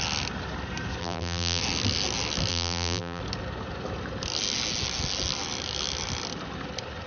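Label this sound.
fishing reel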